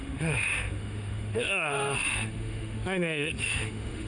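A tired runner's wordless voice sounds: a short groan, then two longer groans with wavering pitch about one and a half and three seconds in, between short breaths, over a steady low rumble.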